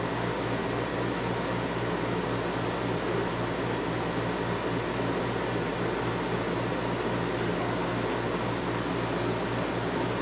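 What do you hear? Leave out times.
Steady background hum with an even hiss, unchanging throughout, with no distinct knocks or clicks.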